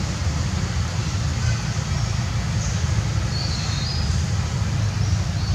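Steady low outdoor rumble with a faint hiss over it, the kind left by wind on the microphone or distant traffic. A few faint high chirps come about three and a half to four and a half seconds in.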